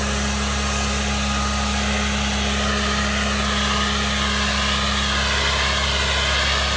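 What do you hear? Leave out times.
Spray-injection road patching machine running: its engine and air blower make a steady drone while asphalt emulsion and stone chips are blown out through the hand-held nozzle.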